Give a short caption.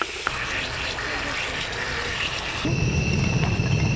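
Camp cooking sounds over several cuts.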